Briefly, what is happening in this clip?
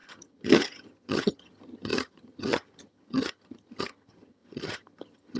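A mouthful of dry, edible clay being chewed.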